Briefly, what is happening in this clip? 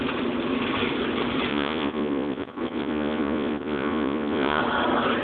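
Steady hiss of room noise, with soft intermittent rustling of plastic gloves working bleach into hair.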